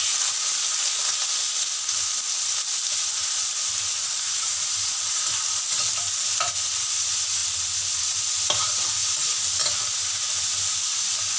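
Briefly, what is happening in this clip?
Sliced beef and cucumber sizzling steadily in hot oil in a stainless steel wok, with a few short clinks and scrapes of a metal spatula as the stir-fry is turned.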